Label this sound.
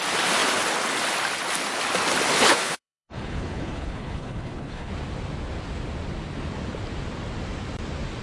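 ocean waves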